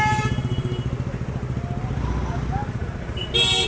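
Street traffic with a motorbike engine running close by. A vehicle horn gives a short honk at the very start and another just before the end.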